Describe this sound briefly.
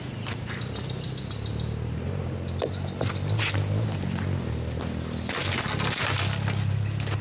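Dry bamboo stalks cracking and knocking as they are pulled out of a tangle of dry brush.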